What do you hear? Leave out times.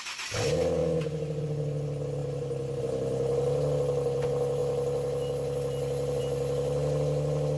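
Infiniti G37 sedan's V6 cold-started through a loud exhaust.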